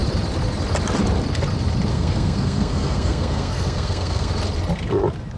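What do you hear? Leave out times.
Safari game-drive vehicle driving.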